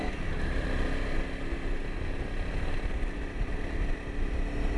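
Honda CRF300L Rally's single-cylinder engine running at a steady pace while riding, with wind rumbling on the microphone.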